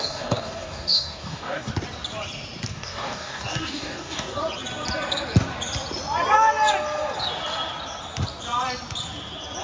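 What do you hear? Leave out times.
Volleyball game in a large indoor hall: players' voices calling and chatting, with a few sharp thumps of the ball being hit or striking the court.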